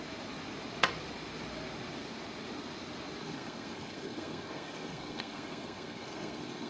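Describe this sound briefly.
Steady background noise with no clear pattern.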